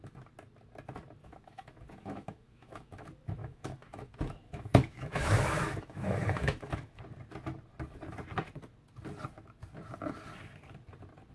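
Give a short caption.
Cereal-box cardboard being shifted and lined up on a plastic sliding paper trimmer, with scattered small clicks and taps.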